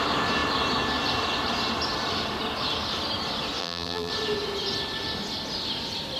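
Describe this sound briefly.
A Zürich tram moving away on its rails.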